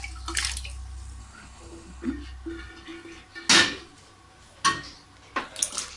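Kitchenware being handled as rinsed hominy corn is tipped from an enamel bowl into a metal pot: a low rumble at first, then one sharp knock a little over halfway through, followed by a few lighter knocks.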